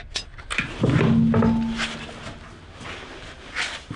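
Car wheel bolts being undone with a socket wrench and the road wheel being lifted off the hub: a series of clicks and knocks, with a heavier knock about a second in followed by a low ringing hum for about two seconds.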